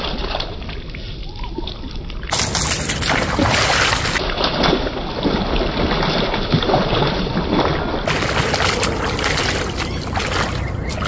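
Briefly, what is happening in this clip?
Water splashing and sloshing as a hooked fish thrashes at the surface while it is played on a rod, with irregular sharp splashes.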